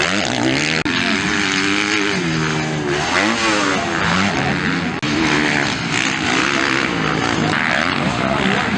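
Motocross bike engines revving hard, their pitch rising and falling again and again as the throttle is opened and closed over the jumps.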